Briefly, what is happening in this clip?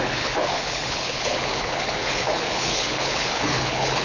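Chicken pieces frying in butter in a copper sauté pan, a steady sizzle as they brown, with a few short clinks of a meat fork against the pan as the pieces are turned.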